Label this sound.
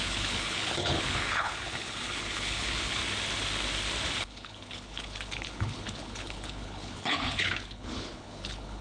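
frying pan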